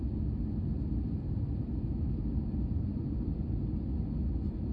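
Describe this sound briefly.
Steady low roar inside the passenger cabin of an AirAsia Airbus A320-214 in flight: air rushing past the fuselage and the CFM56 engines running, with no change through the stretch.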